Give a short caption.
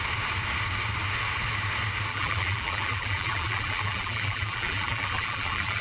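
A car driving at a steady speed: constant road and engine noise that holds the same level and pitch throughout.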